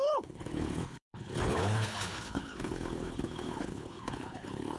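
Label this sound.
motorcycle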